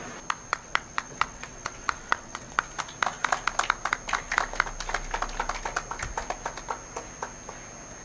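A small group of people clapping by hand. The claps start sparse, build to a dense round in the middle and die away near the end.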